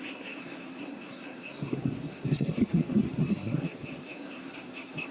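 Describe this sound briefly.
Outdoor river ambience with a steady run of rapid, evenly spaced high chirps or ticks throughout and a few short bird calls.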